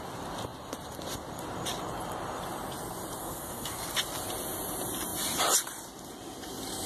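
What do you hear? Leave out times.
Fire engine running steadily while it pumps water into charged fire hose. Scattered short knocks are heard over it.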